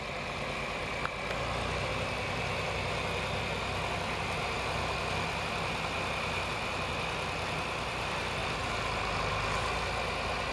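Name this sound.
tractor engine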